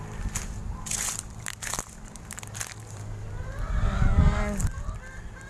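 Chicken calling from about three and a half seconds in for a second or so, a pitched call that rises and falls. Before it, a few soft clicks and rustles over a steady low hum.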